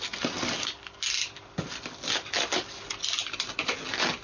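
A hand blade cutting and prying through a hardened plaster scenery shell, making irregular scrapes, cracks and clicks as pieces break away, with a longer scrape about a second in.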